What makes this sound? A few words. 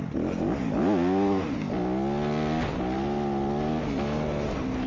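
dirt bike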